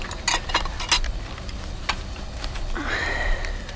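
Light clicks and taps of a spoon and tableware during a meal, scattered irregularly, with a brief faint whistle-like tone about three seconds in.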